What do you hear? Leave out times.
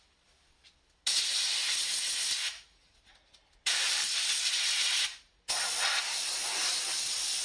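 Compressed-air blow gun blasting the sanding dust out of a sheet of 500-grit dry sanding paper.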